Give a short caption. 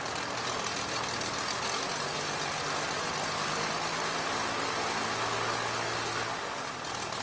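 The Skybolt biplane's engine running steadily on a ground test.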